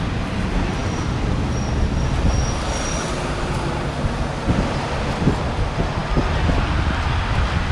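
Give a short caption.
Road traffic passing: a steady low engine hum from cars and motorbikes that swells as vehicles go by.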